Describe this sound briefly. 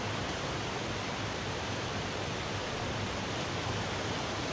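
Steady rushing of a river and waterfall running high with hurricane rain: an even wash of water noise with no breaks.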